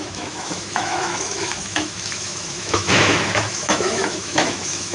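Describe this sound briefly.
Onion, garlic and capsicum sizzling in hot oil in a non-stick wok, with chilli powder, turmeric and salt just added.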